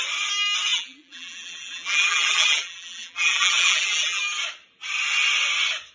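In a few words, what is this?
cockatoo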